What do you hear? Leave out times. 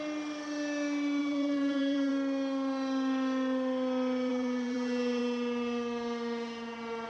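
RSH-10 "Thunderbeam" outdoor warning siren sounding a steady alert tone.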